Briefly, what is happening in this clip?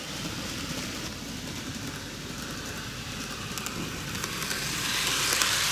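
N-gauge Microace Seibu 4000 series model train running on curved track: a steady hissing rattle of small wheels on the rails.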